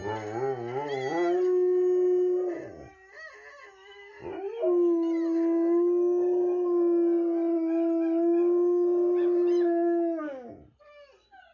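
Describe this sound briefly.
Rottweiler howling along with dogs howling from a television.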